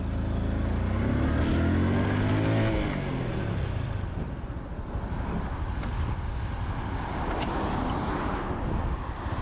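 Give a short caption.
Honda Super Cub C125's single-cylinder four-stroke engine and exhaust running on the move, under steady wind noise.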